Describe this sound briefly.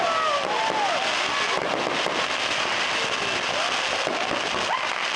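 Fireworks display: dense, continuous crackling and popping from fountains and aerial bursts.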